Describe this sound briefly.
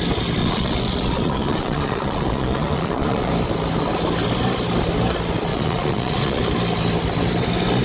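Long-tail boat's engine running steadily underway.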